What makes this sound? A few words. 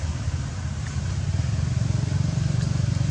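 engine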